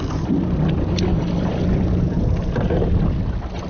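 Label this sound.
boat motor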